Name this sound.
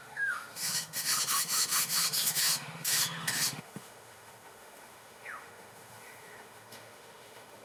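spatula on pan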